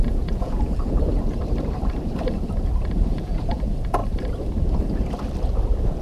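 Wind buffeting the microphone in a steady, gusting rumble, with choppy water against the boat's hull and a few light clicks.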